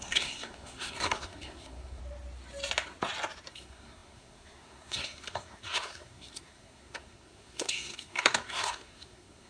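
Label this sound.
book pages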